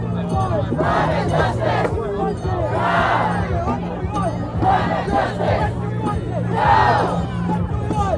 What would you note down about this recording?
Crowds chants 'Climate Justice' 'Power to the people' while arrests of the demonstrators sitting down to block the bridge take place. People are cheered and clapped as they are taken to the nearby police vans.